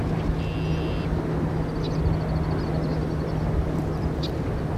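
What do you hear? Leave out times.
Open-country ambience.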